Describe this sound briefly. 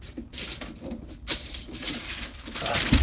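Sheets of paper being handled and shuffled.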